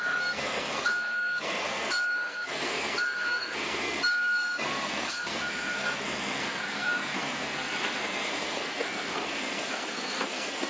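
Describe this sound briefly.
Rushing muddy floodwater.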